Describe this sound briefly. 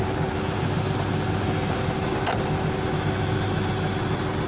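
Zanussi front-loading washing machine on a spin with its drum full of suds.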